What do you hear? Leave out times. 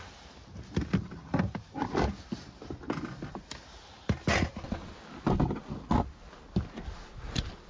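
Irregular knocks, clunks and rustling of gear being handled in a car, with a door-like thunk among them.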